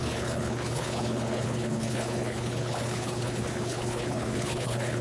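Steady, unchanging low hum of an above-ground pool's filter pump motor running.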